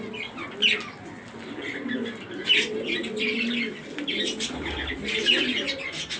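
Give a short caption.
A flock of pigeons and doves cooing continuously, with frequent short, sharp higher sounds over the coos.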